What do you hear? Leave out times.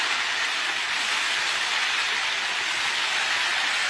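A dense crowd of small farmed fish thrashing and splashing at the pond surface in a feeding frenzy as feed is scattered onto the water. It makes a steady rain-like hiss that slowly fades.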